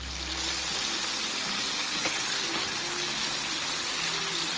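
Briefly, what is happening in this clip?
Marinated beef short ribs (kalbi) sizzling and frying in oil in a hot pan, a steady crackling hiss.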